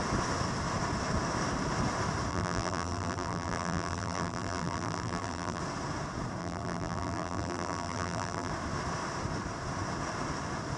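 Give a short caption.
Steady, dense rumble of motorcycle engines running, mixed with a constant hiss, without any distinct single pass-by.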